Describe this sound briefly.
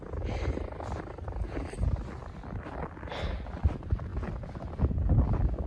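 Footsteps crunching through deep, ice-crusted snow, a string of irregular crunches, over a steady low rumble of wind buffeting the phone microphone.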